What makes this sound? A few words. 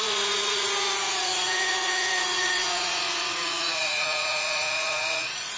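bandsaw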